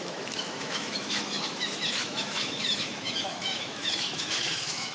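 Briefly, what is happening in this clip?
Long-tailed macaques moving over sandy ground and dry leaves: short, scattered scuffs and rustles, with a few brief high chirps.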